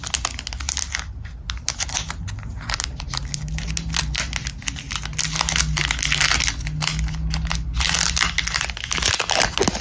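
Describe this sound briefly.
Clear cellophane shrink-wrap on a deck of playing cards crinkling and tearing as it is handled and pulled open, in irregular bursts of crackles.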